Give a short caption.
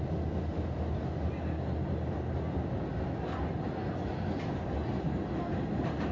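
New York City subway N train heard from inside the car while running.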